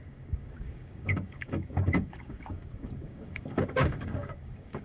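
Several sharp knocks and clunks in a small fishing boat, bunched in two clusters, the loudest about four seconds in.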